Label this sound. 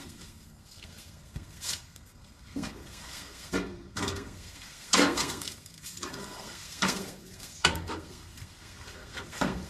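knocking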